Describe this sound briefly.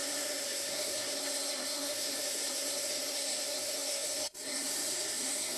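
Paint being sprayed.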